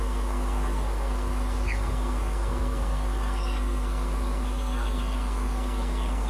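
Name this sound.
bird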